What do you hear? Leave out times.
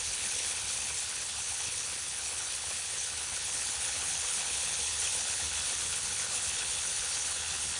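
Plasma cutter torch hissing steadily as its arc cuts through diamond-plate steel.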